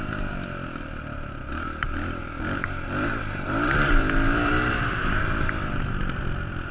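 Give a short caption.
Suzuki DR-Z125L's small single-cylinder four-stroke engine heard from the rider's seat, revving up and down while riding over grass.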